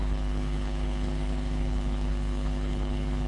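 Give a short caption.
Steady electrical mains hum, a low buzz with a stack of evenly spaced overtones, with a few faint wavering sounds in the background.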